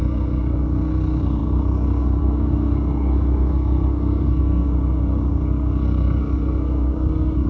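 A steady low engine hum, unchanging in pitch and level throughout.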